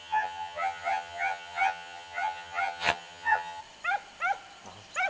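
A hound baying on a hare chase: a quick series of short, yelping calls, about two to three a second, starting just under half a second in. A single sharp click comes about midway.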